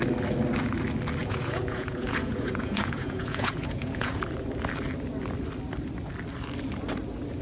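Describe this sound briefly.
Footsteps on a gravel desert trail.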